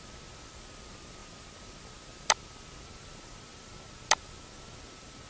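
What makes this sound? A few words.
computer mouse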